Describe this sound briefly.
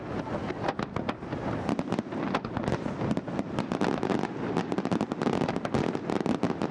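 Professional fireworks display.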